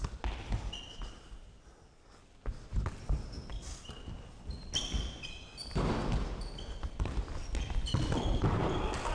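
Indoor football being played on a sports hall floor: sneakers squeak in short high chirps, feet pound and the ball is kicked and bounces with sharp thuds. The loudest thuds come about two-thirds of the way through and again near the end.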